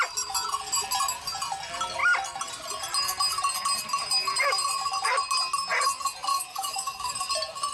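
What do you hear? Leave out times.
Large flock of sheep bleating, many calls overlapping, with neck bells ringing and clanking among them.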